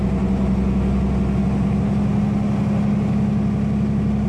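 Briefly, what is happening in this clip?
A Solaris Urbino 18 III articulated city bus's DAF PR228 six-cylinder diesel engine running steadily while the bus drives, heard from inside the passenger cabin as a low, even hum with road rumble.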